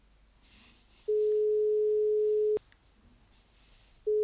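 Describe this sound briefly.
Telephone ringing tone heard through a handset.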